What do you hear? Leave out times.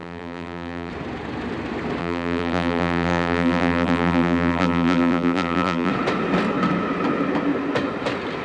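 A heritage passenger train passing close by.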